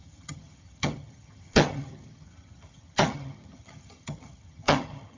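Large kitchen knife chopping through raw pork ribs onto a round wooden chopping board: six sharp chops, three of them heavy blows about a second and a half apart, each ringing briefly.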